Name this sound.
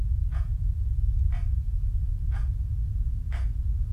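clock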